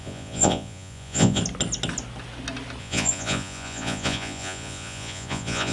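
A brass cleaning rod being handled and worked at the muzzle of a .22 rifle: scattered light clicks and rubbing, busier in the second half.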